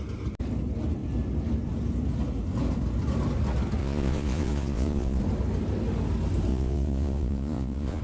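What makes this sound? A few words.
race car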